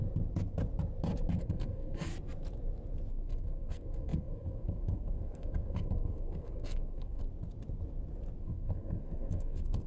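Hands folding and rolling an oiled, filled dough parcel on a baking tray: soft sliding and dabbing with scattered light clicks and taps, loudest about a second in.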